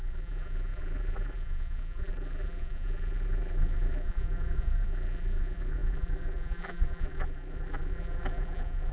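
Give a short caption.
Small trail motorbike engines running steadily on a dirt track, with a heavy low rumble of wind on the microphone. A few short sharp knocks come through.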